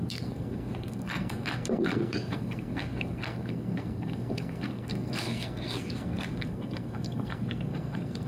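A person chewing a mouthful of noodles, with wet mouth clicks and smacks, busiest about one and a half seconds in and lighter afterwards.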